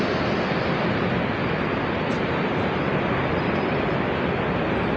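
Countertop electric blender running steadily, blending a thick pancake batter of oats and banana.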